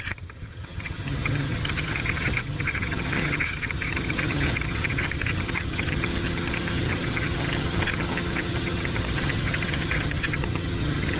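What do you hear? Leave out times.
Suzuki GSX-R1000's inline-four engine running at steady cruising revs, heard from on the bike.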